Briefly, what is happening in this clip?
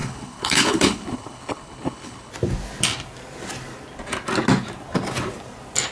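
Plastic K'nex rods and connectors clicking as they are snapped together, with pieces tapped and set down on a wooden table: irregular, scattered clicks.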